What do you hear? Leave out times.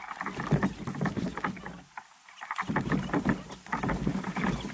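Paddle splashes and water rushing past a tandem kayak's hull as it is paddled down a river: dense, crackly splashing.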